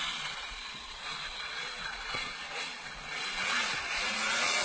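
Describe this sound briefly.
Snowmobile engine running at a distance, its pitch rising and falling as the throttle is worked.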